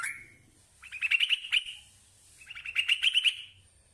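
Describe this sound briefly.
Male yellow-vented bulbul singing its challenge to rivals.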